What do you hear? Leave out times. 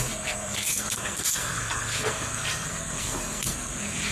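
Spring-loaded desoldering pump (solder sucker) being cocked and fired on solder joints of an amplifier circuit board: a series of sharp snaps and clicks.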